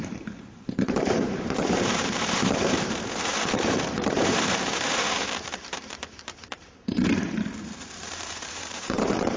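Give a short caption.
Cat 3 combination Roman candle firing.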